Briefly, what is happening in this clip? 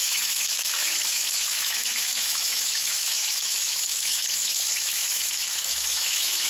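Breaded chicken pieces deep-frying in hot oil.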